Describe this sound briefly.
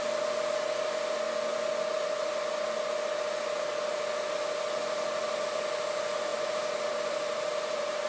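VAS industrial universal mixer running up in speed while mixing powders.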